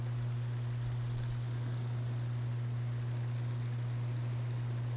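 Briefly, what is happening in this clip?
Steady low hum with a few overtones from a hydroelectric dam, over the even rush of water churning out below the dam.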